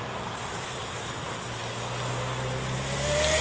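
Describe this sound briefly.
Honda CBR1100XX Super Blackbird's inline-four engine running as the motorcycle rides past.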